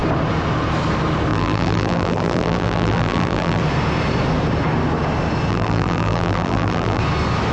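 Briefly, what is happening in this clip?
Loud, steady din of sawmill machinery running, chain transfer decks and conveyors among it, with a constant low hum underneath.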